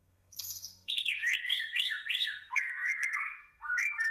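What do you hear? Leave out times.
White-rumped shama singing loudly in separate whistled phrases. Repeated falling whistles come first.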